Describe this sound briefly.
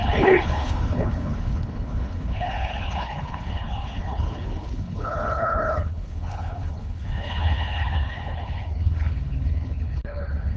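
Flock of sheep bleating, many separate calls one after another and overlapping, several with a quavering wobble.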